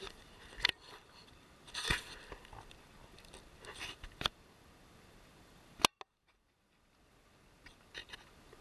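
Handling noise aboard a kayak: scattered sharp knocks and scrapes over a faint hiss of wind and water. About five and a half seconds in there is a loud knock, and then the sound cuts out almost completely for half a second.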